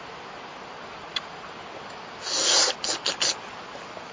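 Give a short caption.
A steady high-pitched insect drone over background hiss.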